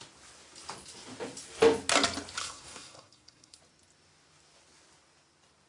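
Water splashing and sloshing in a toilet bowl for about three seconds, building to its loudest past the middle and then stopping.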